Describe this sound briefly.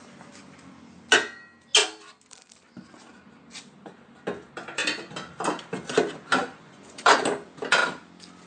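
Replacement exhaust silencer and steel pipe knocking and clanking as it is handled and hung into place under a car.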